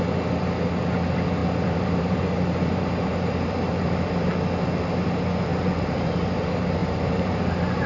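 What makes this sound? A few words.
waterfowl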